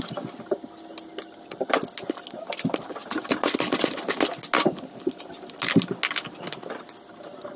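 Ratchet wrench clicking as a 13 mm nut is backed off a starter solenoid terminal, mixed with small metallic clicks and taps from handling the starter and its wiring. The clicking is densest a few seconds in, with one sharp click about halfway through the loudest.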